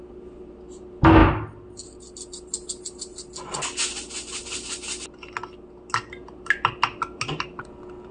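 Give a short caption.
Kitchen handling sounds while beating eggs: scattered clicks and two loud knocks of things set down on the counter.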